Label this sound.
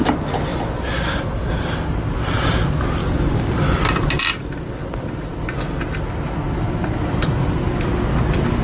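outboard lower unit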